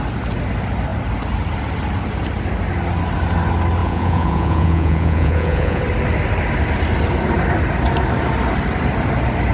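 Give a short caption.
Steady road-traffic rumble from passing vehicles.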